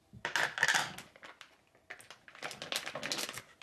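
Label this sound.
knife chopping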